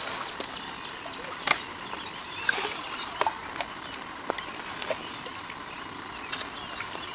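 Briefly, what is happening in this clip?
Wood fire crackling with frequent sharp pops under food cooking on the grill.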